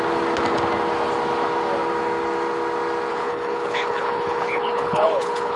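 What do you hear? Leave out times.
A car horn sounding continuously on two steady notes, loud and unbroken.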